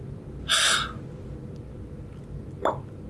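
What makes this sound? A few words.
plop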